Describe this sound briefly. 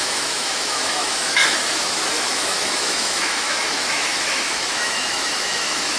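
Steady hiss of steam escaping from a standing steam locomotive.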